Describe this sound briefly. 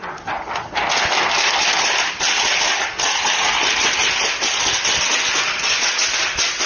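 A printed PET transfer film shaken and flicked over a metal tray, crackling and rattling rapidly as excess hot-melt adhesive powder is knocked off.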